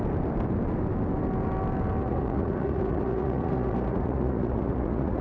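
Sport motorcycle engine running at a steady cruising pitch under a heavy rush of wind on the microphone.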